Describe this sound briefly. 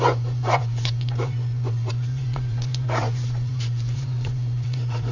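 Graphite pencil lead scratching on paper in short, quick sketching strokes.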